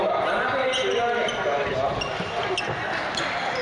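A basketball bouncing on a hardwood gym floor during play, with players' voices calling out and a few short sneaker squeaks.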